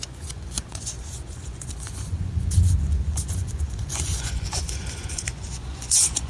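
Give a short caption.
Clear plastic stamp protector being handled as a stamp is worked into it: faint rustles with scattered crisp clicks.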